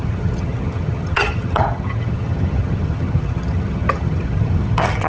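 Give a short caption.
Metal utensils clinking against a stainless steel mixing bowl and dishes.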